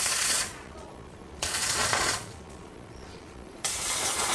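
Stick (arc) welder tack-welding steel gears together: three short bursts of crackling, hissing arc, each under a second long and starting and stopping abruptly. The quick tacks only hold the gears in place for a trial fit.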